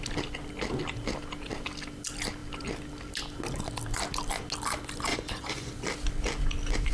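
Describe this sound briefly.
Close-up chewing and crunching of beetroot and carrot slices eaten by hand, with many sharp mouth clicks.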